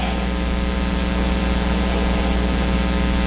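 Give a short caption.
Steady low mechanical hum with a few fainter pitched lines above it, growing gradually louder.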